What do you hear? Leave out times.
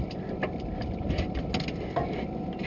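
A flurry of knocks and rattles on a small open boat as a fish is brought aboard. Single sharp knocks follow later, over a steady low wash of water and wind.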